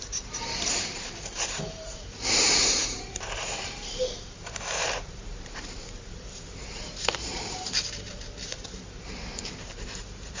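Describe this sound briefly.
The nozzle of a tube of neoprene contact glue scraping and rubbing across a sandal's insole as the glue is squeezed out and spread, with irregular scratching and handling noises.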